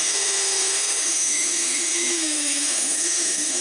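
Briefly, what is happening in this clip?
Angle grinder's abrasive disc cutting a notch into a steel pipe.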